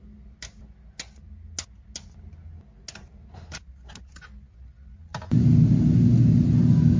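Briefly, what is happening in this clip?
A series of sharp clicks.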